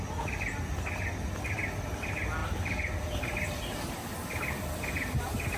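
An insect, cricket-like, chirping steadily: a short chirp repeated about every half second, over a low background rumble.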